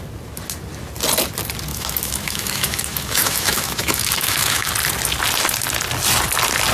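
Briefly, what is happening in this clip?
Hands squeezing and crushing crunchy coated slime balls.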